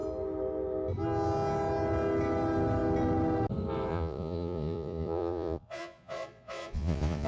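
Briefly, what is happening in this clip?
Locomotive air horns sounding, several different horns in turn, each a loud steady chord of several notes.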